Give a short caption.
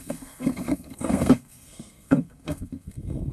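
Handling noises as a plastic bucket is shuffled into place on gravel and grass: several short bouts of scraping and knocking.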